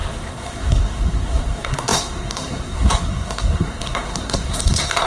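Plastic toy knife tapping and knocking on a plastic cutting board while a toy velcro banana is cut: scattered clicks and taps, with a rapid run of crackly clicks about four and a half seconds in as the velcro halves pull apart.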